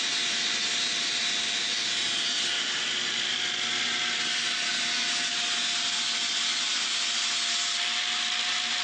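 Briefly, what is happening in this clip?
Power grinder running steadily with a grinding hiss and a high whine.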